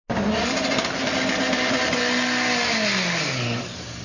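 Honda CR-X del Sol drag car doing a burnout: the engine is held at high revs while the tyres spin and squeal. Near the end the revs fall away as the driver lets off.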